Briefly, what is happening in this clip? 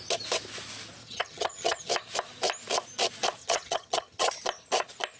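Kitchen knife chopping onions on a wooden cutting board.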